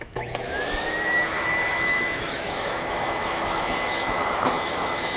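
Vacuum cleaner switched on about half a second in, its motor whine rising in pitch as it spins up and then holding steady over a constant rushing roar. A dusting brush attachment is sucking dust out of an open power supply's circuit board.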